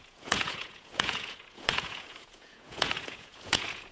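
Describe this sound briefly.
A large bushcraft knife made from an old file shaving curls down a dry wooden stick to make a feather stick.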